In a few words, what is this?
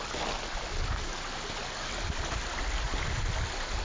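footsteps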